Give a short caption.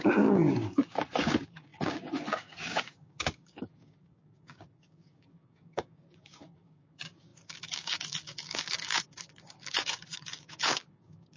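A box of trading-card packs being opened by hand: wrapper crinkling, cardboard tearing and packs rustling, with scattered clicks.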